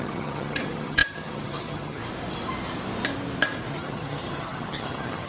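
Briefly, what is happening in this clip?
Small hammer tapping on metal.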